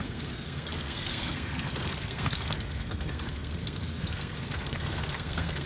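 Engine and road noise heard from inside a moving car: a steady low rumble with a higher hiss over it.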